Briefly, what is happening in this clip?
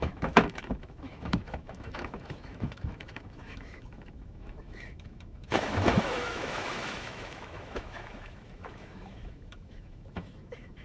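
Scattered knocks and handling clatter on a sailboat deck.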